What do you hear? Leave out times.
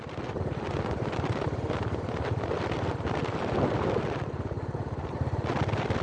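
A vehicle driving along a rough dirt track: its engine and tyre rumble, with wind buffeting the microphone.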